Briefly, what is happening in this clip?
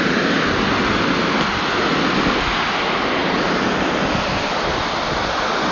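Steady rush of falling water from Horsetail Falls, mixed with wind buffeting the microphone.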